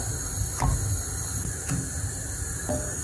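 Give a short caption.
Several light clinks and taps of cookware, a spatula against a nonstick frying pan and the lid of a pot, over a faint steady hiss.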